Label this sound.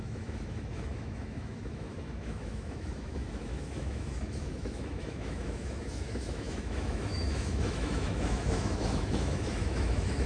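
freight train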